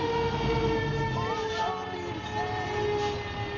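Fire engine siren holding one long tone that slowly falls in pitch as it winds down, with faint voices beneath it.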